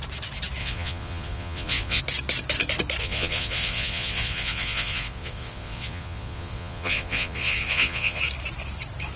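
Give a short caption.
Painting knife scraping and dabbing thick paint onto a painting panel in quick repeated strokes.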